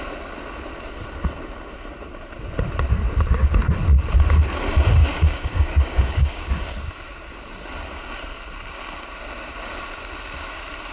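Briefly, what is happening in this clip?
Skis hissing and scraping over groomed snow on a downhill run, with wind buffeting the microphone.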